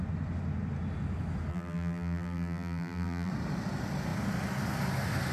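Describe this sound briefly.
Road and engine noise of a vehicle driving at highway speed, heard from inside the cab.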